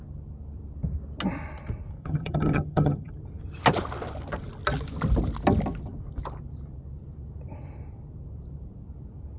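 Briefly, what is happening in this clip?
A small spotted seatrout being landed and handled beside a kayak.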